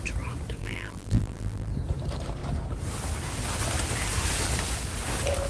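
Plastic garbage bags rustling and crinkling as hands grab and rummage through them, louder from about halfway through, with soft whispering.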